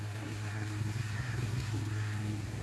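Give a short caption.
Engine idling, a low steady rumble.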